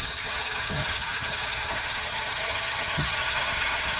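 Water running steadily from a tap into a sink, left on to bring the warm water through while it still runs cold.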